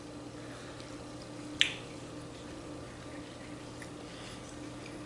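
A metal spoon clinks once sharply against a ceramic soup bowl about one and a half seconds in, over a faint steady hum.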